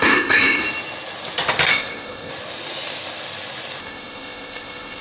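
A wooden spatula knocking sharply against a metal rice cooker pot several times in the first two seconds, then the faint steady sizzle of rice frying in ghee.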